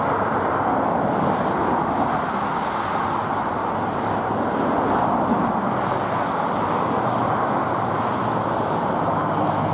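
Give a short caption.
Jet airliner landing close by.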